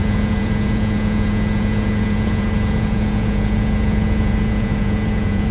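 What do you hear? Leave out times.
Helicopter in flight heard from inside the cabin: engine and rotor running steadily, a constant loud drone with steady high whining tones over it.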